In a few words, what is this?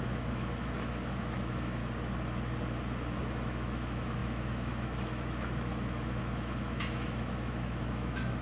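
transformer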